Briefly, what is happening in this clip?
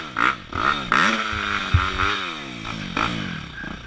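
Dirt bike engine being ridden, its revs rising and falling constantly, with clattering knocks from the bike over rough ground.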